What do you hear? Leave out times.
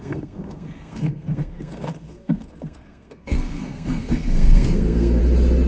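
Small clicks and rustles of keys and handling inside a Chevrolet car's cabin.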